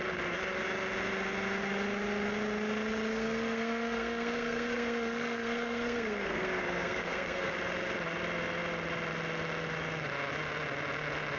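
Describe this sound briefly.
HPI Baja 5B SS two-stroke gas engine buzzing at steady throttle, heard close from a camera on the car.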